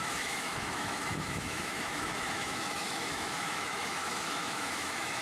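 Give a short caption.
Fumarole steam vent hissing steadily as steam jets out of a vent in the ground: a continuous, even rushing noise.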